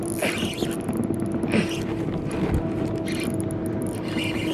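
Fishing reel being cranked on a retrieve: a steady mechanical whir with scattered clicking.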